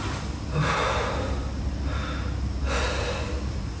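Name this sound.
breathing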